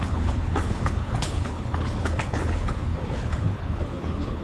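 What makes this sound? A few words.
train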